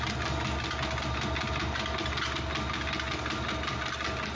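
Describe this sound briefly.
A treadmill's motor and belt running, with a fast, even patter of the dog's paws trotting on the belt.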